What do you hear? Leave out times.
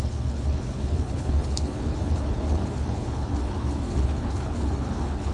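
Steady low road rumble of a moving car, heard from inside the cabin, with a few faint clicks.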